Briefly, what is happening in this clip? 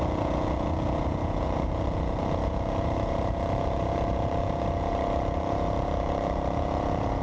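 Road vehicle's engine running while driving.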